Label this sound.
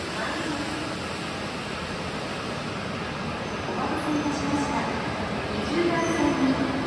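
train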